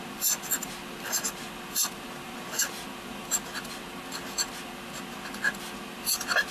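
Felt-tip marker writing on paper: a string of short, quick, scratchy strokes at an irregular pace as letters are formed, over a faint steady hum.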